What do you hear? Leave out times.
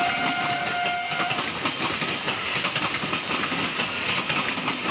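Indian Railways EMU local train passing close by at speed, its wheels and coaches clattering on the rails.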